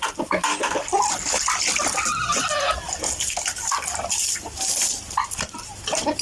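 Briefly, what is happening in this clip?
Domestic hens clucking close by.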